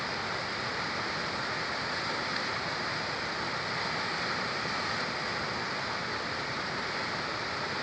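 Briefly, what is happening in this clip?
Fast-flowing river rushing over rapids: a steady, even rush of water.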